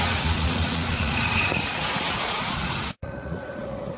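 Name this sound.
street traffic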